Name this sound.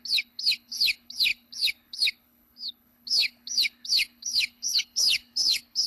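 chick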